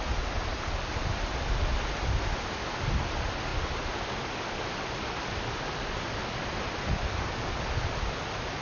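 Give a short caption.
Mountain creek rushing over rocks: a steady, even hiss of flowing water.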